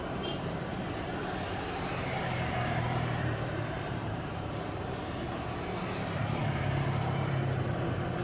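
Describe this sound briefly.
Airbus A330-300 with Rolls-Royce Trent 700 engines taxiing at low power: a steady distant jet rumble that swells and fades, mixed with road traffic noise.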